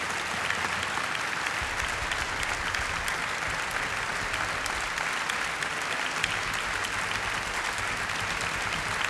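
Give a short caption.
Theatre audience applauding: steady, sustained clapping with no change in strength.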